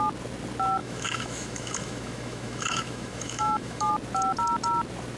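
Softphone dial-pad touch tones (DTMF) as a phone number is keyed in: two short dual-tone beeps near the start, then a quick run of six about three and a half seconds in. A few faint clicks fall in between.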